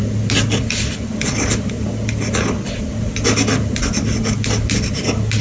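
Pen nib scratching faintly across 300 gsm watercolour paper as a word is written out by hand, with small ticks as the nib lifts and lands between strokes.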